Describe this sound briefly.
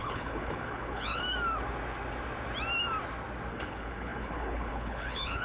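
Kitten mewing.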